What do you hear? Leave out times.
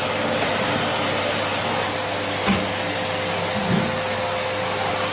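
Canister vacuum cleaner running steadily, a constant hiss with a steady whine in it, as it is pushed across the floor, with a few short knocks scattered through.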